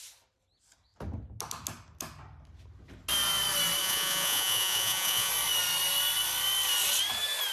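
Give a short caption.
Cordless circular saw cutting along a softwood panel.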